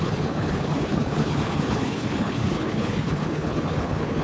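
Minivan idling close by: a steady low engine hum under a constant hiss of vehicle noise.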